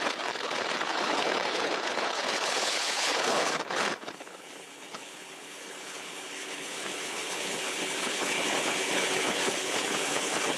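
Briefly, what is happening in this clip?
Bass boat running at speed: heavy wind buffeting on the microphone over the steady drone of its outboard motor.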